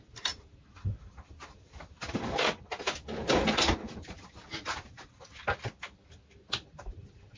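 Scattered clicks and knocks of tools and hardware being handled, with a louder clatter about two and a half to three and a half seconds in.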